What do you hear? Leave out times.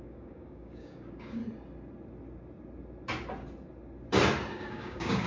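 Metal baking pan clattering down onto the grates of a gas stove.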